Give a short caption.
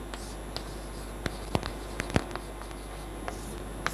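Chalk writing on a blackboard: a string of irregular short taps and scratches as the strokes are made, over a steady low room hum.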